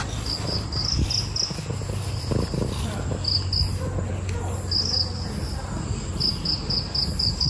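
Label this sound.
insect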